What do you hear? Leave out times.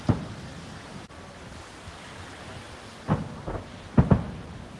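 Aerial firework shells bursting.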